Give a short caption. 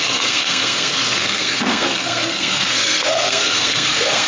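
Diced bell peppers sizzling in a hot stainless steel skillet.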